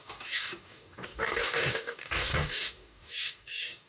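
A sheet of cardstock being handled and slid over a cutting mat onto a scoring board: papery swishes with a few light knocks in the middle, then two short swishes near the end.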